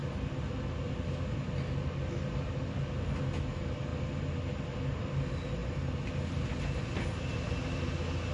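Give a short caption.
Steady running rumble of a Line 4 subway train, heard inside the carriage.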